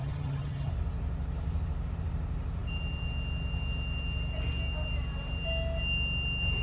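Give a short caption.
Alexander Dennis Enviro500 double-decker bus heard from the upper deck.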